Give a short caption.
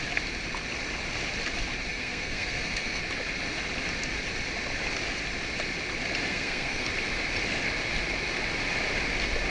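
Steady rushing of river rapids heard from a raft drifting towards the whitewater: an even hiss of moving water.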